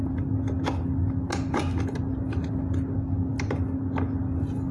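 Scattered light clicks and taps as wires and a small driver board are handled and pushed into the grey plastic housing of an outdoor LED lamp, over a steady low hum.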